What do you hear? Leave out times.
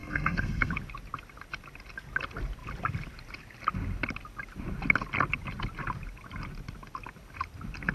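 River water rushing and splashing against a kayak's hull as it runs through a riffle.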